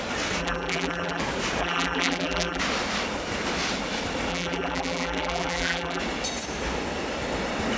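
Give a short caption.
Long freight train rolling past, its wheels clattering over rail joints.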